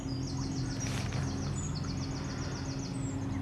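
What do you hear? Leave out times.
A small songbird singing high, rapid trills in several repeated phrases, over a steady low hum, with a few faint clicks.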